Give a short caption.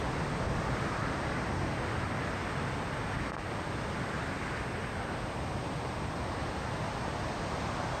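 Steady outdoor background noise, an even rush without a clear source.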